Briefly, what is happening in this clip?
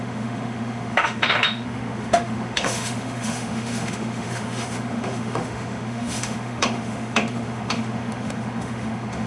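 Wooden spoon stirring a stainless steel pot of stewing red kidney beans and vegetables, with scattered knocks and clinks of the spoon and small ceramic bowls as seasonings are added, over a steady low hum.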